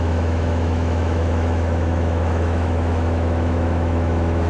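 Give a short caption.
Cessna 172's piston engine and propeller running steadily, a constant deep drone with a few steady tones above it and no change in pitch.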